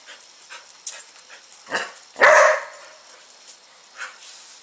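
Dog barking: one loud, sharp bark about two and a half seconds in, a softer bark just before it, and a small one near the end, with faint light ticks in between.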